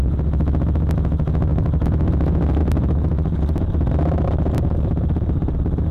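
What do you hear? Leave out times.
Dirt bike engine running loud under load on a rough trail.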